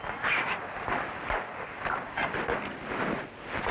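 Footsteps: a string of short knocks about half a second apart, the loudest about one and a half seconds in.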